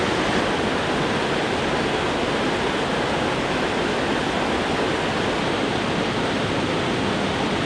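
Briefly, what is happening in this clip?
Steady engine, rotor and wind noise inside a military helicopter cabin with the door open.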